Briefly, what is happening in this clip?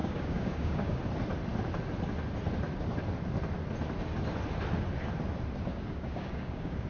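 Freight train rolling past, its wagon wheels clattering steadily over the rail joints.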